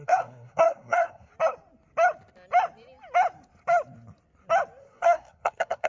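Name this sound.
dog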